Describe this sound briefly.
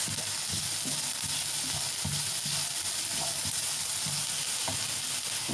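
Chopped onion, green chilli, ginger, curry leaves and garlic sizzling in oil in a non-stick frying pan, stirred with a wooden spatula that scrapes and taps against the pan many times.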